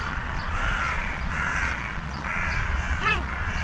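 Crows cawing: several harsh caws, then a clearer, downward-bending call about three seconds in.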